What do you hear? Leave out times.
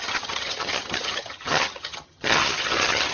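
Paper being crumpled and crinkled as it is wrapped around a ceramic bowl.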